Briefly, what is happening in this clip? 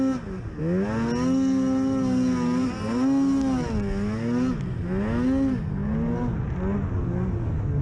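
Polaris Axys snowmobile engine revving up and down over and over as the sled works through deep powder.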